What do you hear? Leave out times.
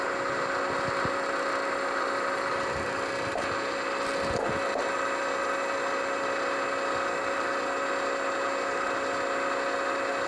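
Milling machine running steadily with a small drill bit in its chuck, drilling a port hole in a cast model steam engine base.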